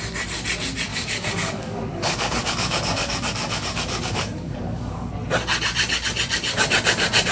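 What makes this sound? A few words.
nail file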